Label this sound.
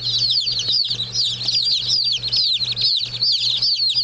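chicks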